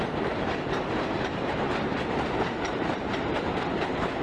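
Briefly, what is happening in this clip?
New York City subway train of R160 cars running past on elevated steel track.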